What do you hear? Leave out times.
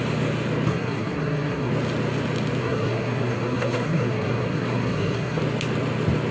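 Steady low hum over an even hiss, with a few faint, short clicks scattered through it.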